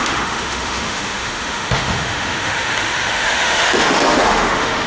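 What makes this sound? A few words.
car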